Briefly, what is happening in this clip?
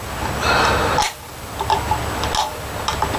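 Metal parts of a hydroboost brake booster clicking and tapping as a spring and rod are pushed into place by hand: scattered sharp clicks.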